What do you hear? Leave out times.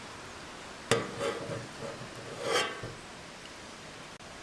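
Metal spatula clinking and scraping against a metal tray as egg-roll pieces are lifted and set down.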